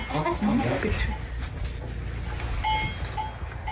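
Goat kids bleating: a wavering call in the first second and a short, higher call about three seconds in.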